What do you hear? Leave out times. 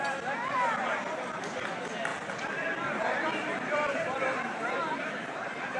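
Many people talking and calling out at once in a large hall, a continuous babble of overlapping voices with no single clear speaker.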